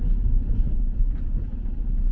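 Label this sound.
vehicle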